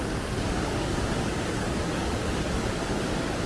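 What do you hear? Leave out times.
Steady rush of a fast-flowing mountain stream tumbling over rocky rapids.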